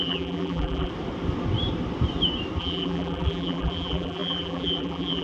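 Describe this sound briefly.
Alexandrine parakeets giving short, high chirps in quick runs of several notes at a time, over a steady low background hum.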